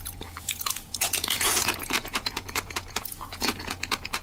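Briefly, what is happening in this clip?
Close-up mouth sounds of a person chewing and biting into a soft chocolate muffin.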